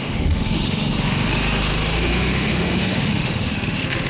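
Small engine running steadily at a fairly even speed.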